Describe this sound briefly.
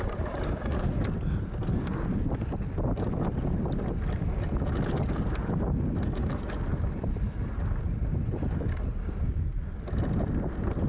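Mountain bike riding fast down a dry, loose dirt trail: wind buffeting the microphone over the steady rumble of the tyres, with frequent sharp clicks and rattles from the bike and flicked-up stones.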